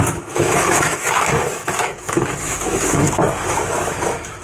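Cardboard shipping box being opened and handled: flaps bending, scraping and rustling, with a sharp knock about three and a half seconds in.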